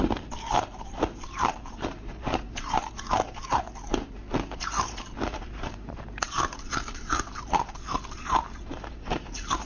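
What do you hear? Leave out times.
Hard ice cubes being bitten and chewed, close-miked.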